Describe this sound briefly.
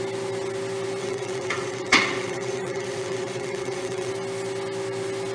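Sharp metal-on-metal clanks with a brief ring.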